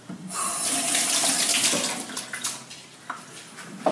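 Kitchen tap running into the sink while hands are washed under it, stopping about three seconds in. A short knock follows near the end.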